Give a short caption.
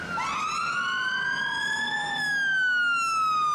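Volvo fire engine's engine running as it pulls out of the station.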